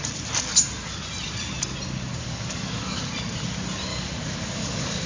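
Steady low engine-like hum with a few faint ticks and one short, sharp high click about a second in; the sound cuts out abruptly just before the end.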